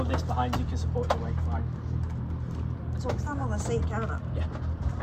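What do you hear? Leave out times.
A steady low engine hum runs throughout, with short stretches of quiet talk and a few small knocks as someone climbs out of an open biplane cockpit.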